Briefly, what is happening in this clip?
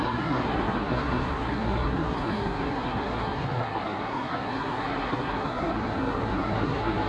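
Boeing 767-300F freighter's jet engines running at idle during pushback: a steady, loud rushing noise with a faint high whine.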